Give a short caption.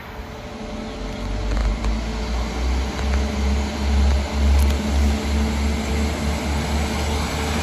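Transport for Wales Class 197 diesel multiple unit on the move: a low, pulsing engine rumble with wheel and rail noise.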